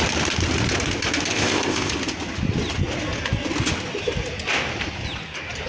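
Flock of domestic pigeons cooing, with a loud flurry of wing flapping at the start that dies away over the first second or so.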